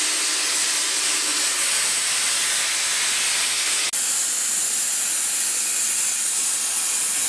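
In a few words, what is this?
plasma cutter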